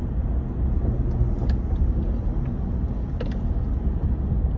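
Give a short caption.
Steady road and engine rumble inside a moving car's cabin.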